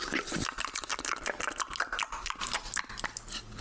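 Rapid, wet mouth sounds made close to a handheld recorder's microphone: tongue clicks and lip smacks, many a second.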